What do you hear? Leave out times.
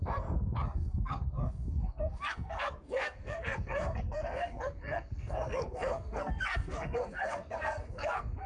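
Several dogs barking and yipping at once, short barks overlapping in a quick, continuous chorus.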